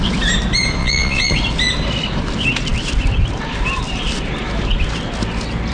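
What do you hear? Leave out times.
Small birds chirping and calling.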